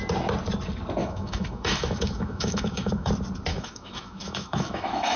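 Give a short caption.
Metal spoon clicking and tapping against a cast-iron skillet and the meat as oil is spooned over seasoned lamb shoulder chops.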